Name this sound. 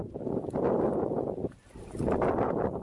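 wind noise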